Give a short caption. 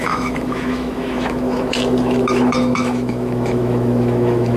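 Eating by hand from ceramic plates: short clinks and clicks of fingers and food against the dishes, scattered through.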